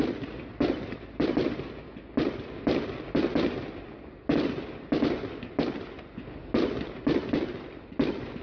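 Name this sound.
fireworks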